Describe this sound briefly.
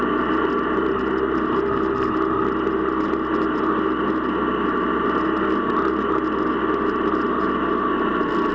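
125 cc motorcycle engine running at steady low revs.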